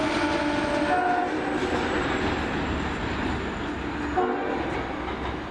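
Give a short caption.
A diesel-hauled Long Island Rail Road train runs past close by and pulls away, with continuous wheel and engine rumble.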